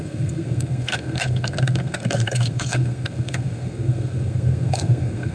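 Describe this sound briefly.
Chunky plastic construction-toy pieces clicking and rattling as they are handled and snapped together: a frame, pegs and gears being fitted onto an axle. The clicks come irregularly, some in quick clusters, over a faint low hum.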